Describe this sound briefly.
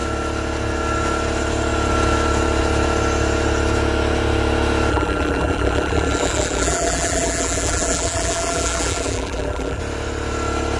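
Onefinity CNC router's spindle running at about 18,000 rpm while a single-flute spiral upcut bit mills a circle through 3/8-inch cast acrylic.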